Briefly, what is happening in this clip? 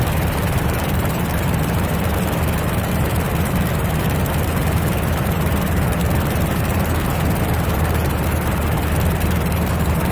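Aeronca Champ light airplane's engine and propeller running steadily at full takeoff power through the takeoff roll, liftoff and climb, with heavy wind rush over the microphone.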